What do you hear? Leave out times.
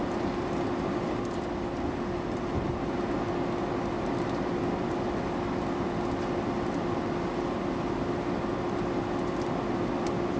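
A steady mechanical hum with a constant mid-pitched tone, unchanging throughout.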